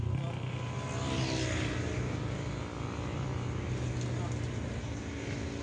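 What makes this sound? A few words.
engine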